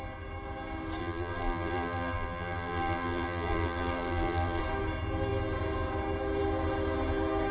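Diesel freight locomotive's air horn holding one long steady chord as the train approaches, over the low rumble of its engines. It grows louder over the first few seconds, then holds.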